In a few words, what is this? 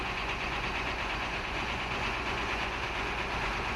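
bus engine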